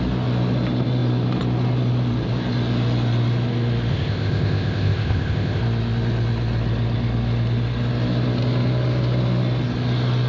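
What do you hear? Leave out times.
Small Nissan outboard motor running steadily, pushing an inflatable dinghy.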